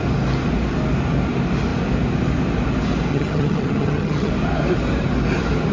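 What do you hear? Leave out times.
A metal spatula scraping and rolling frozen ice cream off a stainless steel cold plate, over a steady low machine hum.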